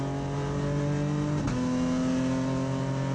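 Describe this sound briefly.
Race car's V6 engine heard from inside the cockpit, pulling hard through the gears.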